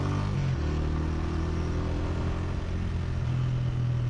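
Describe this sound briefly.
Honda CG125's single-cylinder four-stroke engine running under way. Its pitch climbs and drops back several times as the rider accelerates and changes gear, with wind and road noise around it.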